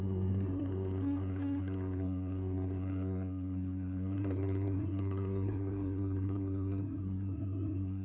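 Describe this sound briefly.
Nissan GT-R R35's twin-turbo V6 with a straight-piped exhaust, started from cold. A few clicks and four short beeps come first.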